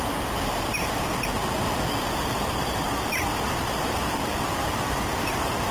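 Steady outdoor background noise at a railway station, with three brief high squeaks about a half, one and three seconds in.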